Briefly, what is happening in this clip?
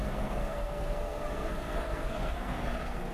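Honda Civic Si's K20Z3 four-cylinder engine pulling hard at track speed, heard from inside the cabin over heavy low road and wind rumble.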